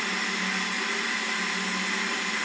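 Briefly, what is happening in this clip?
Kogan stand mixer's electric motor starting up and running, beating butter and sugar.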